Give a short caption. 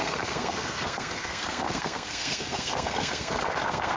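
Dust-storm wind gusting hard and buffeting the microphone, swelling and falling throughout.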